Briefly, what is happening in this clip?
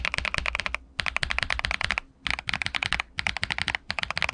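Fast, continuous typing on a VortexSeries GT6 65% mechanical keyboard modded with a polycarbonate plate, softer gaskets, KTT Strawberry linear switches and AKKO ASA keycaps: a dense run of keystroke clacks, broken by a few brief pauses.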